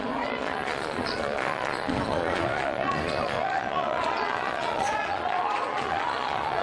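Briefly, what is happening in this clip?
A basketball being dribbled on a hardwood gym floor, with the crowd's voices and chatter filling a large, echoing gym.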